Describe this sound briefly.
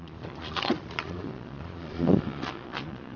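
Handling noises around a car.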